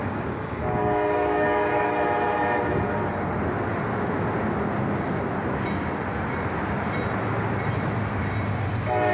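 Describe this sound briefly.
Diesel locomotive horn sounding the grade-crossing signal.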